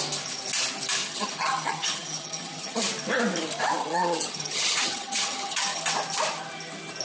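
Puppies yipping and whimpering in short cries that rise and fall in pitch, most of them in the middle stretch, amid scattered sharp clicks.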